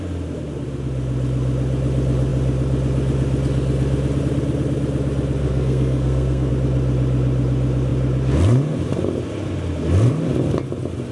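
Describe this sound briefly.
A 2007 Ford Mustang GT's 4.6-litre V8 starting up through a Bassani axle-back exhaust.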